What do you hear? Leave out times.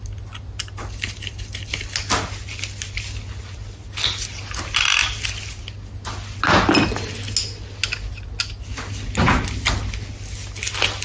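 Scattered small metal clicks and scrapes as a screwdriver fits a small screw into a socket ratchet's head, with a few sharper clicks of tools knocking together.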